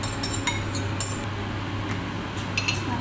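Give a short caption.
Utensil clinking and scraping against ceramic plates and a bowl as food is served out.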